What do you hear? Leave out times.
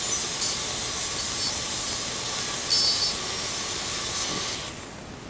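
DeWalt compact jobsite table saw running and ripping a wooden board lengthwise.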